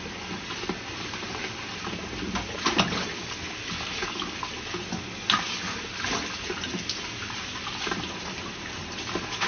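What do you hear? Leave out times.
Kitchen tap running into a basin of water while hands swish and rinse bunches of paragis grass, with small splashes and clicks.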